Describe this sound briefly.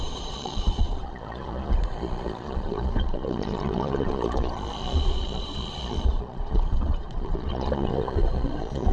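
Scuba diver breathing through a regulator, heard underwater.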